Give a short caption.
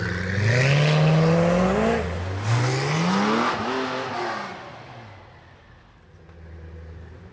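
Koenigsegg Agera RS's twin-turbo V8 running at low speed.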